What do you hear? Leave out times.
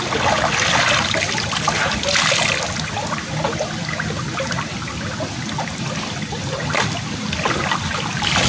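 Shallow stream water rushing steadily along a concrete channel.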